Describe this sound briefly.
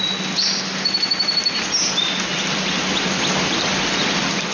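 Steady rain falling on tree foliage.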